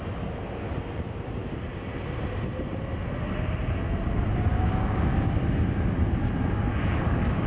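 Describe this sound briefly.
Air India Boeing 777's twin GE90 turbofans spooling up to takeoff thrust.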